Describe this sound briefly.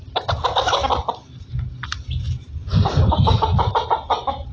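Poultry clucking in two bursts of rapid, harsh notes.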